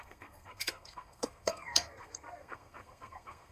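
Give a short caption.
Young golden retriever puppies making small squeaks and whines.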